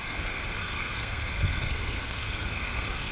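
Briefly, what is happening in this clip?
Wind rumbling on the microphone of a handheld action camera, low and steady.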